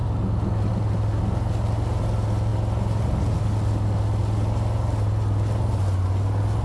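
Quad bike (ATV) engine running steadily under way, a constant low drone that holds the same pitch throughout.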